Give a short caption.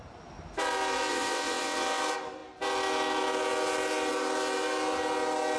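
Horn of Union Pacific SD70ACe locomotive No. 4141 sounding three blasts: a short one.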